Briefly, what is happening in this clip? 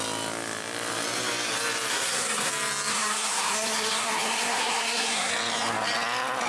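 Several racing karts' small engines running around a dirt oval, their pitch rising and falling as they accelerate, lift and pass.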